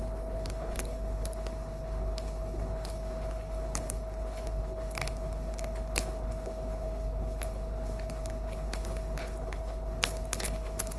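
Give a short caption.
Crust of a freshly baked loaf of bread crackling as it cools, the 'singing' of bread.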